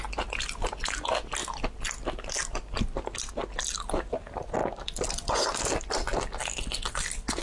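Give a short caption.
Close-up biting and chewing of large shell-on tiger prawns, with many sharp crunches and cracks of shell throughout.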